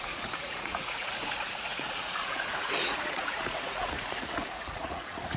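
Footsteps of a person and a golden retriever walking on a wooden boardwalk, an uneven run of knocks on the planks, with a brief loud rush of noise about three seconds in.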